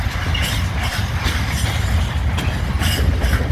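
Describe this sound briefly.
Freight train of covered hopper wagons rolling past on the track, its wheels clattering over the rails.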